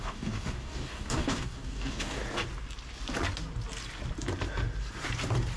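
Footsteps crunching and scuffing over loose stones and dry leaves on a cave floor, with clothes rustling. The crunches come irregularly over a steady low rumble.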